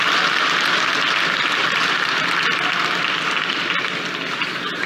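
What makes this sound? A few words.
audience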